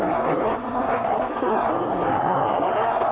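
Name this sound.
skateboard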